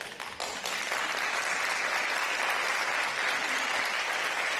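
Theatre audience applauding: a few separate claps at the start swell into full, steady applause within about a second.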